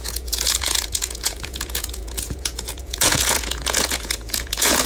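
Foil wrapper of a football trading-card pack crinkling and tearing as it is pulled open by hand, with louder crinkles about three seconds in and again near the end.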